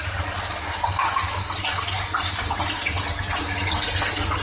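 Water just poured into a pan of hot oil with tempering mustard seeds, curry leaves and green chillies, simmering with a soft sizzle and scattered small pops and crackles.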